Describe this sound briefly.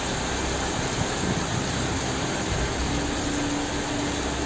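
A steady rushing noise with no breaks.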